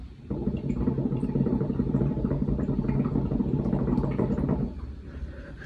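A steady rushing noise that starts about half a second in and stops shortly before the end, about four seconds long.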